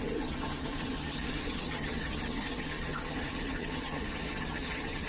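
Hot oil sizzling steadily around a very large fish deep-frying in a wok.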